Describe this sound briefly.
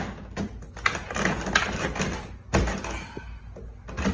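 Plastic fog light bezel on a 2020 Toyota Camry's front bumper being pressed and tapped into place: several bursts of rapid plastic clicking and rattling as the bezel fails to snap in.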